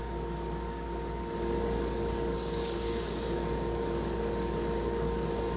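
Steady hum of shop machinery around the CNC router, with several held tones. About two and a half seconds in, a rubbing hiss of about a second stands out as sandpaper is drawn over the wood slab by hand.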